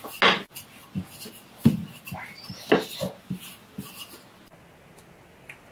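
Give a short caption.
Wooden rolling pin rolling out dough on a wooden board: soft rubbing with a handful of sharp knocks of the pin against the board.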